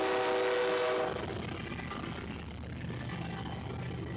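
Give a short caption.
Freight train led by a Union Pacific diesel locomotive approaching, its rumble building, with two long horn blasts.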